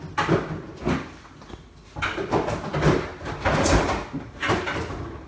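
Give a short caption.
Kitchen handling sounds: irregular scrapes, rustles and clatters of containers and utensils.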